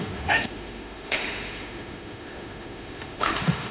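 Badminton rally in an indoor hall: two sharp cracks of racket strings hitting the shuttlecock, about two seconds apart, the second one louder and near the end. Half a second in there is a brief squeak of a shoe on the court.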